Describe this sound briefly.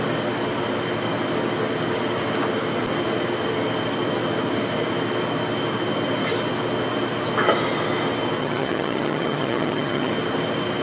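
Steady room hum with a faint high whine running through it, and a few faint short clicks scattered through it while a man drinks from an energy-drink can.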